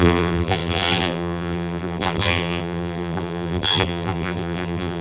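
Soft handling of cooked cabbage leaves being rolled on a plate, with light clinks of dishware and one sharp ringing clink a little under four seconds in, over a steady low hum.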